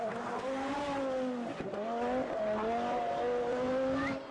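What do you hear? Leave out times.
Audi Quattro Group B rally cars' turbocharged five-cylinder engines at full throttle, the pitch climbing and dropping over and over as the cars change gear.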